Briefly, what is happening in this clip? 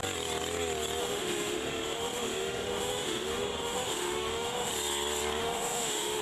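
Backpack brush cutter's small petrol engine running hard while cutting tall grass, its pitch wavering up and down.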